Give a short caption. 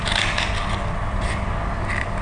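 Irregular light clicks and scraping sounds over a steady low hum.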